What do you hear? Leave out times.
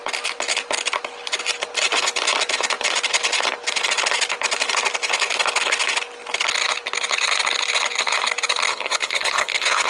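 A raw carrot being rubbed hard back and forth across the julienne blades of a plastic mandoline slicer, a fast run of rasping scrapes broken by a few short pauses.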